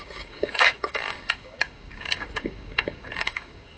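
Hot glue gun in use along a wooden edge: faint, irregular clicks and small taps from the gun's trigger and tip as the glue is squeezed out.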